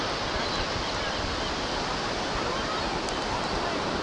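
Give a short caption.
Shallow surf and water washing steadily.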